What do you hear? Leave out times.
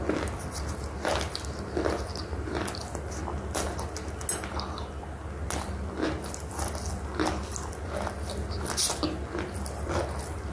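A person chewing thick red slate pencil pieces, which crunch crisply and irregularly.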